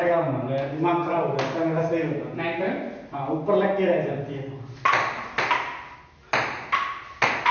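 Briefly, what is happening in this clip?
Table tennis rallies: the ball clicks quickly back and forth off the bats and the wooden tabletop, several rallies with short pauses between them.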